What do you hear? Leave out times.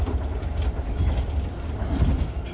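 Inside a Mercedes-Benz eCitaro G articulated electric bus under way.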